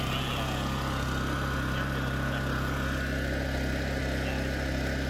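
Honda EU2200i inverter generator's single-cylinder four-stroke engine running steadily, an even low hum that holds the same pitch throughout.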